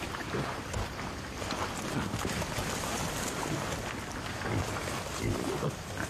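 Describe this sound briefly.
Pigs grunting in short, irregular calls.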